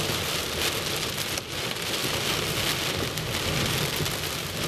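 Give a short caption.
Heavy rain and hail drumming steadily on a car's roof and windshield, heard from inside the cabin as a dense, unbroken patter of impacts.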